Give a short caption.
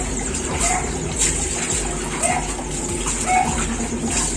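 Whirlpool top-loading washing machine running its wash action: a steady motor hum with water swishing in the tub. The machine is running under manual switch control, its faulty automatic controller board having been bypassed.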